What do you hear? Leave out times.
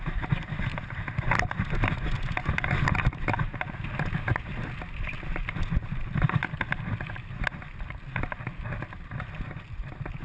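Mountain bike ridden fast over a dirt trail: a steady rumble of tyres and wind on the microphone, broken by frequent sharp rattles and knocks from the bike jolting over bumps.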